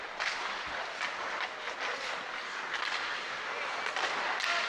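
Live ice hockey play: skates scraping and gliding on the ice under a steady rink hiss, broken by about six sharp clacks of sticks, puck and boards, the loudest near the end.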